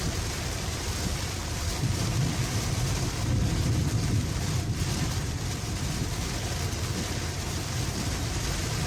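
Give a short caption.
Heavy rain pouring onto a car in a thunderstorm downpour, heard from inside the cabin as a dense, steady rush of noise.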